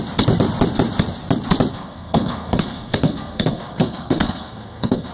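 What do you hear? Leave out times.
Aerial display fireworks firing in rapid succession.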